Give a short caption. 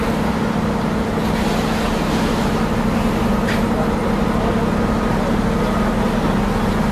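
Caterpillar 330C excavator's diesel engine running steadily as its grapple works over a car, a constant low drone.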